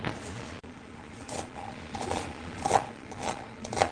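Kitchen knife chopping pak choy stems on a plastic cutting board: a run of about five sharp knife strokes, one every half second or so, starting about a second in.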